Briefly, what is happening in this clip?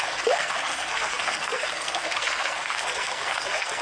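Steady flowing river water, a continuous trickling and babbling rush.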